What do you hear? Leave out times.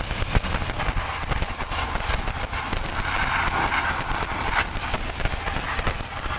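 Pressure washer jet hissing steadily as it blasts a rear drum brake's backing plate, brake shoes and hub, with water spattering off the metal.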